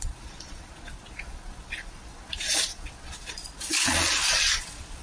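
A magnet-fishing magnet on a rope hitting the canal water with a short splash about three and a half seconds in, after a few faint clicks and rustles of rope handling.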